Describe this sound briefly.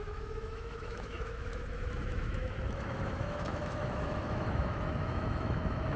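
Electric skateboard motors whining at a steady pitch over the rumble of the wheels rolling.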